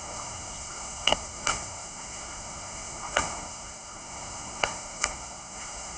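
Water dripping from a bathtub tap: single drops land as short, sharp clicks at irregular intervals, about six in all, the loudest midway.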